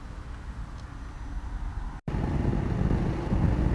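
Low, steady outdoor rumble with no distinct source, quiet at first, then louder after a brief cut to silence about two seconds in.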